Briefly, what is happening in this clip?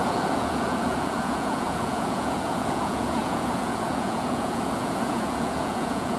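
London Overground Class 378 electric train rolling slowly over the points into the platform.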